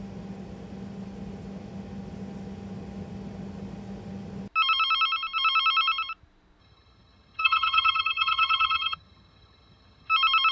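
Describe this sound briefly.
A steady low hum.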